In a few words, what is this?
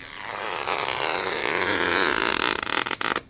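scissors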